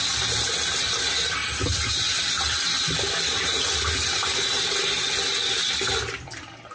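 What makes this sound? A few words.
water tap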